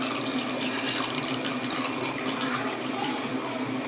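Bathwater splashing and trickling as a small child plays in a tub, with a run of light splashes through the first two seconds or so.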